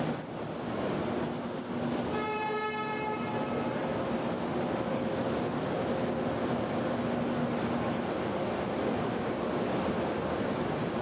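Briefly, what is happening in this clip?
Diesel locomotives idling in an enclosed underground station, a steady loud drone with a constant hum, mixed with crowd chatter.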